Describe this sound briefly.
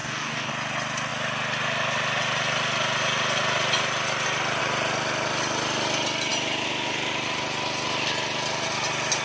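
The 7 hp petrol engine of a VIS 100-BR walk-behind rotary weeder runs steadily while its rotary blades churn through the soil.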